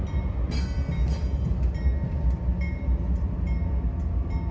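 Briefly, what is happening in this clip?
Norfolk Southern freight train approaching and passing, led by GE diesel-electric locomotives NS 4117 (AC44C6M) and NS 8109 (ES44AC). The engines' rumble grows steadily louder as the train comes close.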